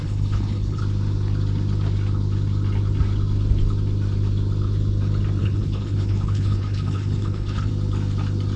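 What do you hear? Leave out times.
Aquarium equipment running: a steady low hum with water bubbling and trickling, and a few soft clicks.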